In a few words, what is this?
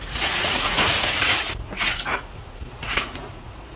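plastic bag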